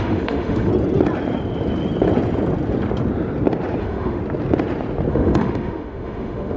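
Fireworks going off: about seven irregular sharp bangs from bursting shells, the loudest near five and a half seconds in, over a steady rumble of noise, with a faint high whistle about one and a half seconds in.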